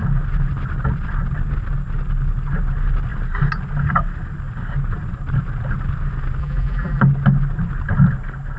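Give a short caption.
Steady wind and water noise aboard a small open fishing boat on choppy water, with a few light knocks scattered through.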